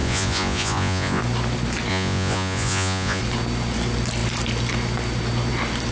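British Shorthair cat biting and chewing a treat held in a hand: sharp clicks and crackles of its teeth, loudest in the first second, over a steady low hum.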